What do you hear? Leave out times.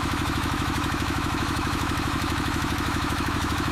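Single-cylinder diesel tube-well engine running steadily with a rapid, even beat while driving a water pump.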